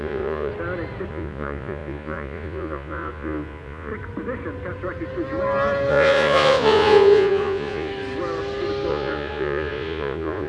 Silverstone Circuit, Towcester, UK - WSB 2003 ... Supersports ... Qualifying ...
WSB 2003 ... Supersports Qualifying ... one point stereo to mini-disk ... date correct ... time optional ...